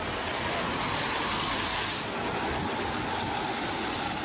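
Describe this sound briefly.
Street traffic.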